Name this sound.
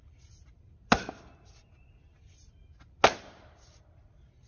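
axe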